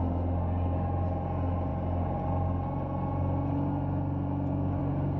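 Zamboni ice resurfacer's engine running steadily as the machine drives over the rink, a constant drone heard close up from on board.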